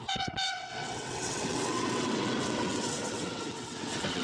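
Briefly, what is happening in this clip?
Freight train of container wagons passing through a station.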